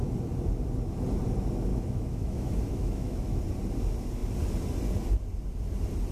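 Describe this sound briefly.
Cabin noise inside a Boeing 737-500 taxiing: a steady low rumble from its CFM56-3 turbofan engines at idle together with the cabin air flow.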